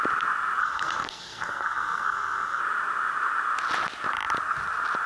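Small electric motors of a Lego RC paddle-wheel boat running with a steady whir. The whir cuts out for a moment about a second in and then resumes, with scattered small plastic clicks.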